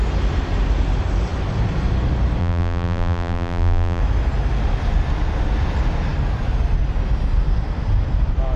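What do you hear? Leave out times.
Steady low rumble of heavy vehicles and road traffic.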